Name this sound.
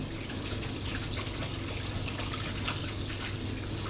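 water tap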